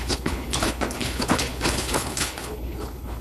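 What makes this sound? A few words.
hoofbeats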